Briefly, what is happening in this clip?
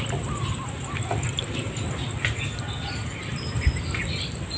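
Outdoor farm ambience: scattered bird and poultry calls over a steady, fast-pulsing high buzz and a low constant rumble.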